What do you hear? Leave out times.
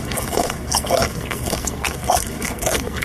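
Close-up chewing of fermented skate (hongeo), its cartilage bones giving many sharp crunches throughout.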